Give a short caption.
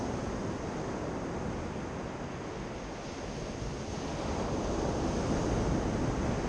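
Sea surf breaking on a sandy beach: a steady rushing wash of waves that swells and falls back several times.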